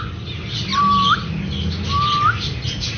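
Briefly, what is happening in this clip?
Caged cockatiels and other small parrots chirping: rapid short high chirps throughout.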